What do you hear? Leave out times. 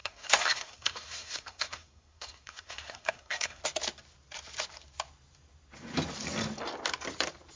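Handling noises at a wooden desk: a scattered string of small clicks and taps, with a few longer rustles, as eyeglasses and a small cardboard box are picked up and set down.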